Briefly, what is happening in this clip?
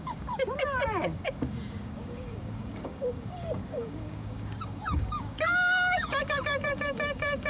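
A young puppy on a leash whimpering and yelping in short, high, falling cries.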